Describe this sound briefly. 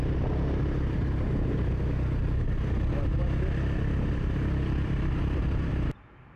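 Motorcycle running on the move, its engine rumble mixed with wind rushing over the microphone.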